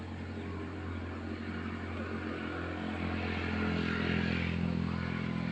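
An engine running with a steady hum, growing louder to its peak about three and a half to four and a half seconds in and then easing off.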